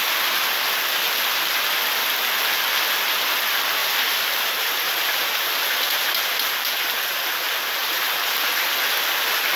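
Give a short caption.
Heavy tropical downpour: a steady hiss of rain pouring onto wet pavement.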